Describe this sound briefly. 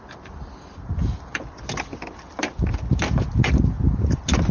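A golden eagle rummaging on a car boot: its wings beat and its talons knock and scrape against the car, making a run of sharp clatters.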